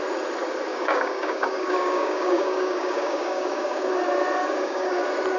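Steady mechanical hum made of several even tones, with two faint clicks about one and one and a half seconds in.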